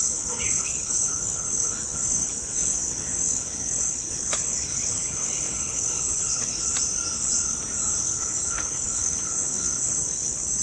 Tauary, Amazonas - Zogzog monkey yelling in the Amazonian Rainforest
In the surroundings of the small village of Tauary (close to Tefé, Amazonas) some zogzog monkey are yelling in the trees.
ORTF Setup Schoeps CCM4 x 2
Recorder Sound Devices 833
GPS: -03.655211, -64.938757
Ref: BR-200215T12